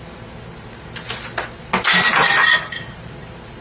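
A few light clicks, then a loud crash about two seconds in: objects clattering down with a short ringing note, lasting under a second.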